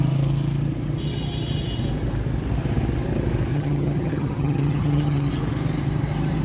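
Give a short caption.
Small motorcycle engines running as they pass close by in street traffic, a steady low hum.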